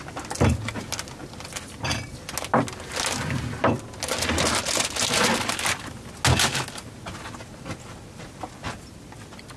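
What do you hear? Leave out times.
Metal camping-stove gear and gas cans handled on a wooden counter: scattered clicks and knocks as parts are fitted and set down.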